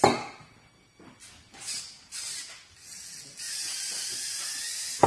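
VEX robot arm's motors and gearing running in short spurts, a high whirring hiss, then a steadier run of about a second and a half as the arm moves. A sharp knock about a quarter second in and another near the end are the loudest sounds.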